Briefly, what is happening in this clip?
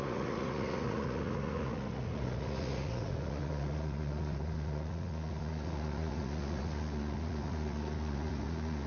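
Engine of a 1988 Ford Thunderbird Turbo Coupe, a turbocharged four-cylinder, heard from inside the cabin as a steady drone while cruising.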